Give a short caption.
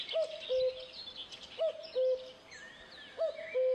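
Cuckoo calling: a low two-note hoot.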